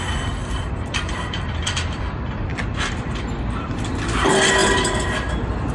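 Flagpole halyard running through its pulley as flags are hoisted: scattered short squeaks and clicks, and one loud ringing clank about four seconds in.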